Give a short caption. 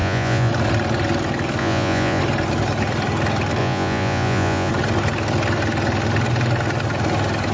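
Turbocharged engine idling roughly.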